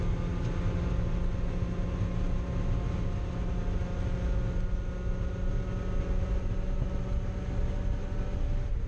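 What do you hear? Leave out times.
Mazda Miata race car's four-cylinder engine heard from inside the cockpit, held at high revs.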